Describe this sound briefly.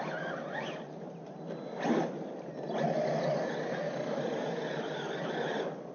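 Traxxas Maxx RC monster truck's electric motor and drivetrain whining in bursts of throttle, the pitch rising and falling, while its paddle tyres churn through snow.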